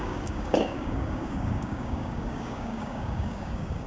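Steady low outdoor city background rumble from a street at night, with one sharp click a little under a second in.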